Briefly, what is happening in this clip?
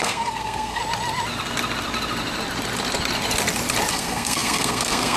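Electric motor and gears of a radio-controlled SCX10 scale crawler truck whining as it drives off towing a trailer, the pitch rising and wavering. Scattered clicks and crackles run throughout.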